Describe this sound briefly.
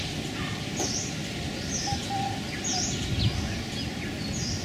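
A small bird chirping.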